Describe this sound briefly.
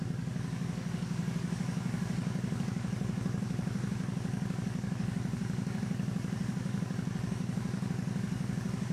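Aprilia Futura's V-twin running through BEF slip-on exhaust cans: idling.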